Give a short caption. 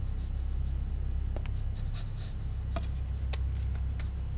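A steady low rumble, like a dark ambient drone, with faint small clicks and scratches scattered through it.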